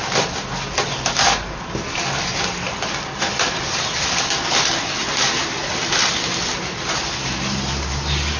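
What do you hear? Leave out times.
Gloved hands kneading dough on a counter: soft rubbing and light taps.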